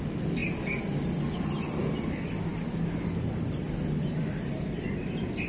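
Outdoor ambience: a steady low background rumble, with a few short bird chirps about a second in and again near the end.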